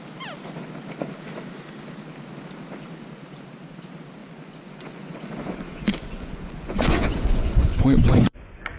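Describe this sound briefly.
Squirrel calling.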